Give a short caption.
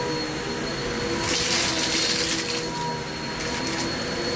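Kenmore upright vacuum cleaner running steadily with a motor whine as it picks up wood chips from carpet.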